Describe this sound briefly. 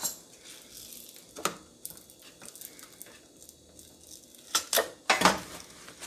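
Adhesive-backed plastic overlay being peeled off a Frigidaire range control board and handled: scattered light crackles and clicks.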